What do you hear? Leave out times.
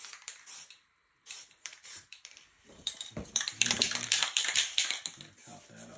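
Aerosol spray paint can sprayed in rapid short bursts of hiss.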